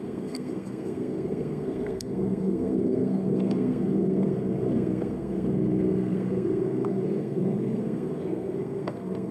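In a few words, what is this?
helicopter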